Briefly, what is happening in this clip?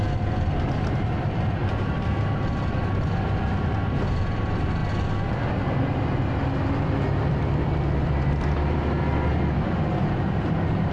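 Scania L94UB single-deck bus's diesel engine and ZF automatic gearbox, heard from inside the passenger saloon while driving, with road and body rattle.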